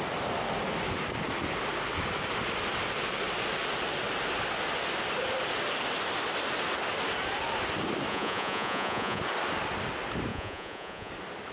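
Ocean surf washing on the beach, with wind buffeting the microphone in low rumbles; the wind noise eases near the end.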